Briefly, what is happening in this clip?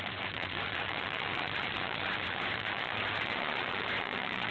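Avro Lancaster bomber's four Rolls-Royce Merlin V12 engines running close by, a loud, steady drone with a deep engine hum and heavy propeller noise.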